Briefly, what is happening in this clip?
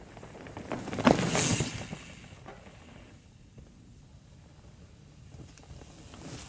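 A mountain bike passing by on a dirt singletrack.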